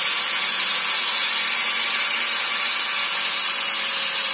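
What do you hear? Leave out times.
Handheld electric angle grinder running steadily with a constant motor whine while its disc grinds a small metal part.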